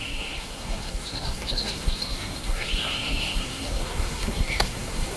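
Birds calling: scattered short high chirps and, twice, a flat buzzy note lasting about half a second. A low steady rumble of wind on the microphone runs underneath.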